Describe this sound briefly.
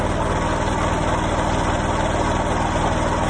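Indesit front-loading washing machine spinning, its drum turning fast with a loud, steady hum.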